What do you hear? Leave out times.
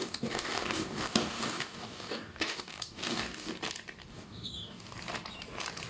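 Clear plastic toy packaging bags crinkling and rustling as they are handled.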